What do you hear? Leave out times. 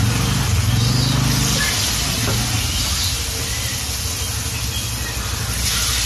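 Batter-coated munthiri kothu balls deep-frying in a wide aluminium pan of hot oil over a wood fire, a steady faint sizzle.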